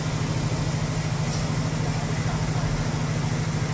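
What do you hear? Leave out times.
Diesel engine idling steadily, a constant low hum with fast even pulsing.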